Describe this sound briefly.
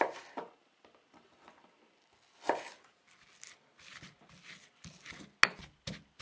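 Knife cutting an onion on a wooden cutting board.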